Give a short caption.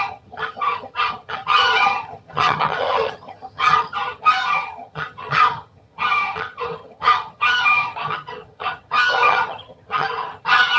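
Flock of domestic geese honking: many short calls in quick succession with brief gaps.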